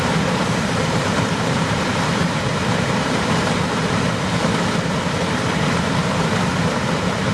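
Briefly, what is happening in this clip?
Steady rumble of a car driving at highway speed, heard from inside the cabin: tyre and wind noise through a part-open side window, unchanging throughout.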